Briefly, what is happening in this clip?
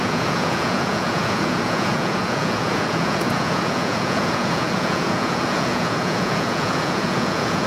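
Steady rushing noise on an airliner flight deck in cruise, the airflow and air-conditioning noise of the cockpit, with a faint steady high whine.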